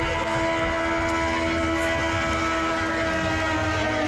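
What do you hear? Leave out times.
Small mascot car doing a burnout: its engine held at steady high revs while the rear tyres spin, making one loud, unbroken drone at a constant pitch over a rough rumble.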